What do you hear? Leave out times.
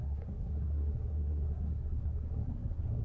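Steady low engine and road drone heard inside a moving car's cabin. The low hum shifts pitch a few times.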